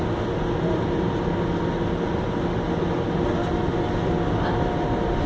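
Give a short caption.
Interior of a Flexity Outlook low-floor streetcar running: the steady rumble of the car.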